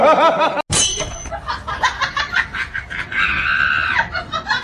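A cat meowing, cut off after less than a second. Then laughter, with a long high-pitched cry about three and a half seconds in.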